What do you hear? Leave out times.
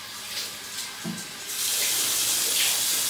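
Shower water running steadily.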